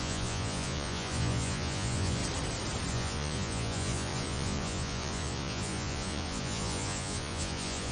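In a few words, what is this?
thunderstorm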